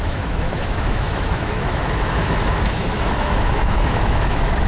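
City street traffic: a low, steady rumble of passing motor vehicles that swells louder near the end, with one sharp click about three seconds in.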